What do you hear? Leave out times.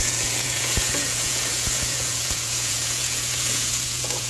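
Food sizzling in a hot pan in a kitchen.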